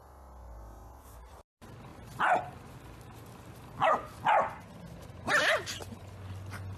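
Yorkshire terrier barking: five sharp, high barks, first a single one, then two close together, then a quick double.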